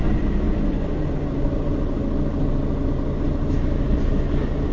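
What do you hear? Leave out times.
Mercedes-Benz Citaro city bus's engine idling steadily while the bus stands at a stop.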